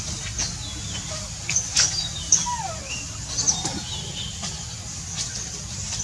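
Scattered short, high-pitched animal chirps and clicks, with one falling call about three seconds in, over a steady low rumble.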